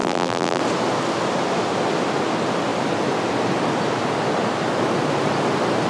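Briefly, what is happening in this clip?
Steady outdoor background noise: an even hiss with no distinct sounds rising out of it.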